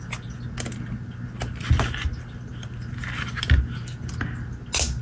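Metal hand-held hole-punch pliers clicking and tapping as they are handled and paper is positioned in the jaws, with one sharp snap about five seconds in.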